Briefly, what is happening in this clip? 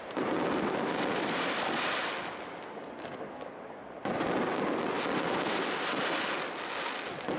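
Fireworks display: a dense, continuous barrage of shell bursts in quick succession.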